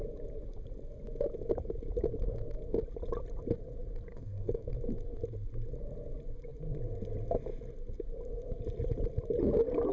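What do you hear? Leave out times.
Muffled underwater sound picked up by a camera in a waterproof housing: a steady wavering drone over a low rumble, with scattered clicks and knocks.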